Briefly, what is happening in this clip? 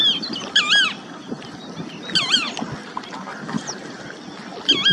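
A flock of wetland birds calling.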